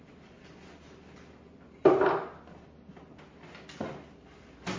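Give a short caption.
Knocks and clunks from handling around wooden kitchen cabinets: the cabinet doors being opened and things moved and bumped inside.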